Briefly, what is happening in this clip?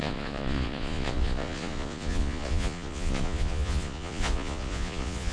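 Walking along a carpeted hallway: footsteps and the rustle of a plastic-wrapped case of water bottles being carried.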